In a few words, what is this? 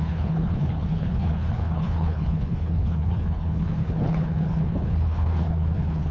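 boat engine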